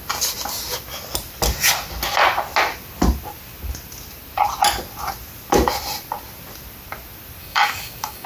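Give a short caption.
Nylon spudger prying and scraping at taped-down parts inside a first-generation iPad's opened aluminium case: irregular small clicks, scrapes and crackles as tape and connectors are worked loose.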